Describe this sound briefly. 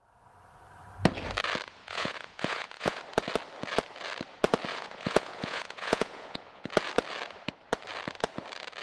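'Fighting Rooster' consumer fireworks cake firing a rapid run of shots.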